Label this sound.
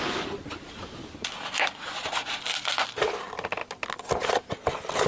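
disc sander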